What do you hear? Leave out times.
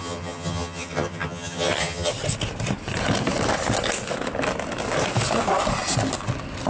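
Clear plastic packaging of a model airplane being handled: after a quiet start, the plastic tray gives irregular sharp clicks and rustles.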